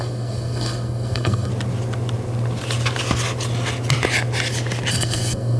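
Handling noise from a small cardboard butter box being turned over and opened: light rustles and taps, with one sharp click a little after four seconds. A low steady hum runs underneath.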